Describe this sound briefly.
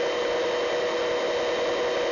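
Helicopter in flight, heard up close from outside the cabin: a loud, unchanging engine whine of several held tones over a steady rushing hiss.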